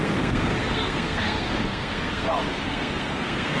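Small waves washing steadily onto a sandy beach, with wind on the microphone.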